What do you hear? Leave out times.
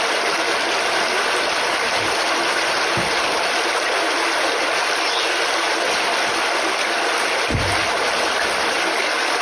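Shallow rocky creek babbling steadily over stones.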